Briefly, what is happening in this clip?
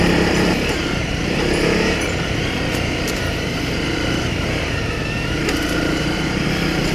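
Honda CRF250 Rally's single-cylinder four-stroke engine running as the motorcycle rides a dirt track, the revs rising and falling with the throttle.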